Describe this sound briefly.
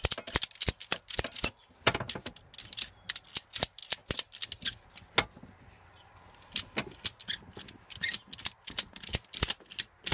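Hand ratchet buckle of a ratchet tie-down strap being cranked, its pawl clicking in runs of quick clicks as the webbing is drawn tight.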